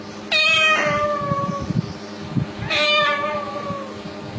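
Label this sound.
cockatoo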